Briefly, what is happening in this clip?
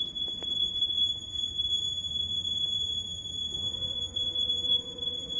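Fire alarm control panel's buzzer sounding one steady high tone, its alert that a fire pump is running.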